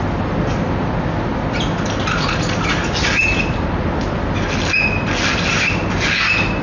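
Gloved hands rubbing and wiping as the touch-up paint kit is cleaned up: a handful of short rubbing sounds from about one and a half seconds in, several with a brief high squeak, over a steady low room hum.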